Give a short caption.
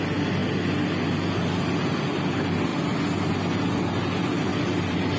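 Heavy diesel engines of Sumitomo SH350LHD excavators and dump trucks running in a steady drone while the excavators dig and load soil.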